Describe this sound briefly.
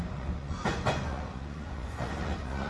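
BEC819 series DENCHA battery-electric train running steadily along the track, with the wheels knocking over rail joints a few times.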